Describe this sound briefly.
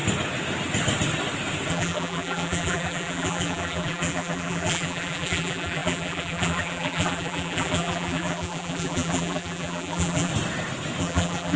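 Concrete mixer machine running.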